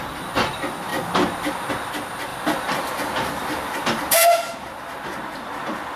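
Narrow-gauge steam locomotive rolling slowly past, with a run of irregular clanks and knocks from its wheels and motion, then one short whistle toot about four seconds in, the loudest sound, before it settles to a quieter steady rumble.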